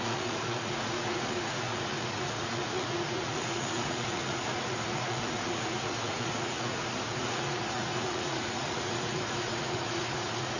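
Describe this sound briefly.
Sawmill machinery running steadily.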